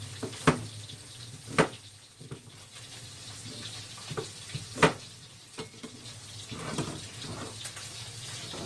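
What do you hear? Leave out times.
Kitchen knife cutting an onion into quarters on a plastic cutting board: about seven sharp knocks, irregularly spaced, as the blade hits the board. A steady hiss runs underneath.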